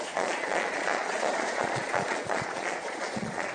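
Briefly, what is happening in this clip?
Audience applauding.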